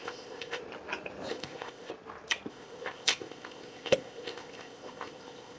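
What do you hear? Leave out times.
Close mouth sounds of a person eating milkfish and rice: chewing and lip-smacking, heard as irregular sharp smacks and clicks.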